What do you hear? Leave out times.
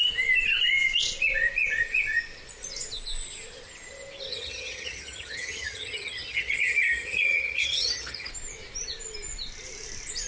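A chorus of birds chirping and singing, with short whistles and fast repeated high trills coming and going, over a lower wavering call that runs through most of it.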